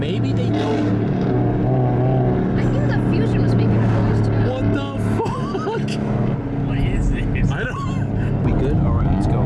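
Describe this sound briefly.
Car engine accelerating, heard from inside a moving car's cabin.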